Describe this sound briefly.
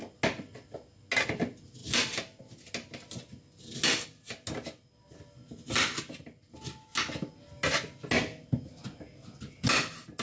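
Kitchen knife cutting green apple pieces on a plate: irregular sharp clicks and knocks of the blade through the fruit and against the plate.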